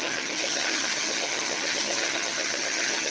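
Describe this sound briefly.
5-inch-gauge model Class 37 diesel locomotive running steadily along the track, a continuous engine sound with no let-up.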